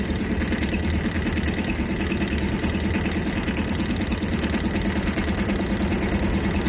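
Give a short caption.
Small Jensen toy steam engine running steadily at speed, a fast even mechanical rhythm.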